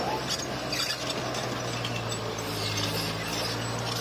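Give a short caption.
Diesel engine of heavy earthmoving machinery running steadily under load, with irregular knocks and scraping over it.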